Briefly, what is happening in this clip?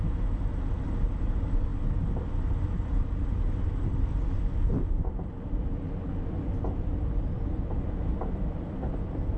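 Car driving, with a steady low rumble of engine and tyres on the road and scattered small clicks.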